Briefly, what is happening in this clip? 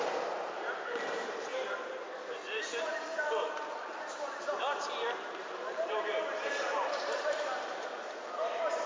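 People talking in a large, echoing hall, with a few short thuds now and then.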